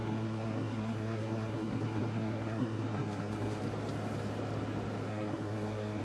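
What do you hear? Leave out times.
A car being driven, heard from inside the cabin.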